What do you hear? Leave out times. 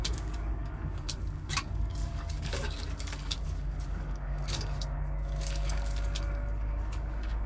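Dry twigs snapping and crackling as a small wood fire is fed in a stone hearth, many short sharp clicks over a steady low rumble.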